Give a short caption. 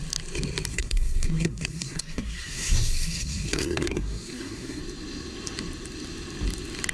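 Knocks and scrapes from the tornado probe's camera housing being handled and set down on the road, over a steady low rumble of wind on its microphone.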